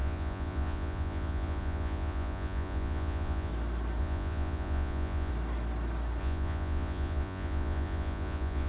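Steady low-pitched hum under faint background hiss.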